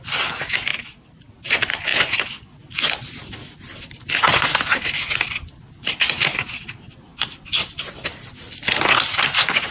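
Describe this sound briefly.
A 15 cm square sheet of origami paper being folded by hand.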